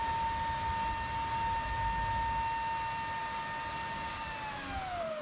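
A 24-volt BYD battery-pack cooling fan running flat out on about 28 volts: a rush of air with a steady high whine. About four seconds in, the supply is turned down and the whine slides down in pitch as the fan spins down.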